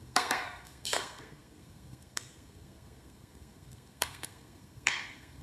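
Small plastic cosmetic cases clicking and knocking as they are handled and a lid is snapped open, a scatter of sharp clicks spread over several seconds.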